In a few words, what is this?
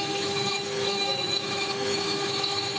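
CNC router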